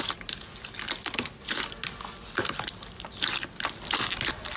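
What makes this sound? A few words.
slime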